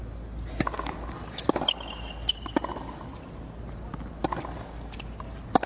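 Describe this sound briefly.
Tennis rally on a hard court: a string of sharp racket strikes and ball bounces over a quiet crowd.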